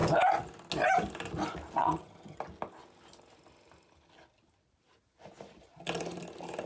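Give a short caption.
A spring door stop twanging and rattling in several bursts, with quiet gaps between, as a chocolate working cocker spaniel puppy paws and bites at it, along with a few short sounds from the puppy herself.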